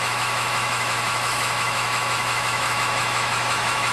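Metal lathe running with no cut being taken: a steady motor and gearhead hum from the turning spindle.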